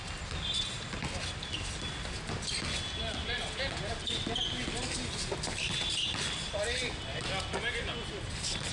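Basketball dribbled on a hard outdoor court, its bounces coming as sharp thuds in an irregular rhythm, with distant shouting from players.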